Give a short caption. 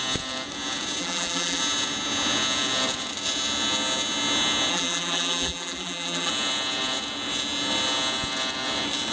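AC TIG welding arc buzzing steadily, set to 200 amps at 125 Hz on an advanced square wave, while filler rod is fed into oil-soaked cast aluminium. The buzz dips briefly a few times as the arc length changes.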